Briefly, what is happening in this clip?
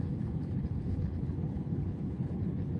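Airliner cabin noise in flight: a steady, low rush of engines and airflow.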